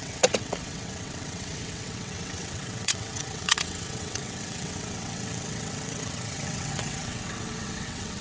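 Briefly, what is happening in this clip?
Vehicle engine idling steadily, with several short, sharp clicks now and then.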